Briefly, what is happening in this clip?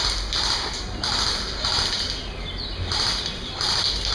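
Woodland ambience with birds singing high and thin in the background.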